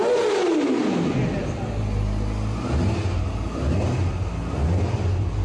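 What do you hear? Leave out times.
Kawasaki ZX-6R's 636 cc inline-four engine revved in neutral.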